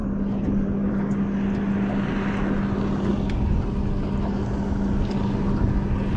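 Electric bow-mount trolling motor running with a steady hum, with a few faint clicks over it.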